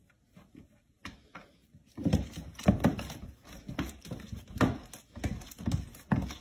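Two cats play-fighting on a hardwood floor: irregular thumps, knocks and scrabbling of paws and bodies on the boards, starting after a nearly silent stretch. Near the end it gives way to a steady low rumble of a car interior.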